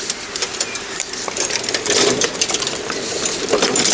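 A pony's hooves clopping on a tarmac path while the pony cart and its harness rattle along behind it, a run of short clicks and knocks.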